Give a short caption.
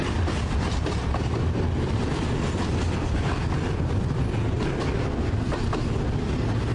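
Double-stack intermodal well cars loaded with containers rolling past close by: a steady heavy rumble of steel wheels on rail, with scattered clicks.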